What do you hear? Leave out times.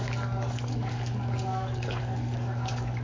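Pork simmering in its sauce in a wok, a faint bubbling crackle over a steady low hum, with a few light clicks of a spatula against the pan.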